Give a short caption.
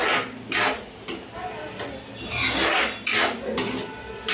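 Steel ladle scraping and clinking irregularly against an aluminium kadai while stirring wet chana dal masala.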